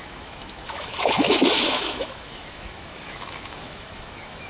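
Hooked pike thrashing and splashing at the water's surface during the fight, one burst of splashing and gurgling about a second in that lasts about a second.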